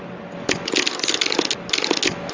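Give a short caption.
Computer keyboard typing: a fast run of key clicks.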